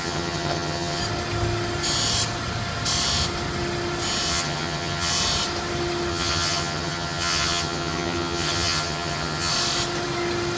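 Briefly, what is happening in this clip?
Okamoto PSG-52DX surface grinder making a test cut.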